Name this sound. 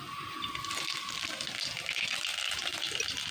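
spoon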